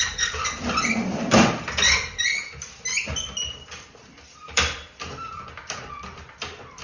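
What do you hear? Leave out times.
Steel floor jack and jack stands clanking and rattling as a pickup is let down off the stands: repeated metal knocks.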